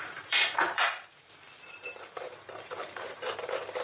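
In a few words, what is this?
kitchenware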